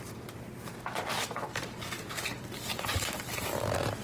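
Hardcover picture book being opened and its pages turned: soft paper rustles and light handling clicks, a brief low knock about three seconds in, and a louder rustle near the end.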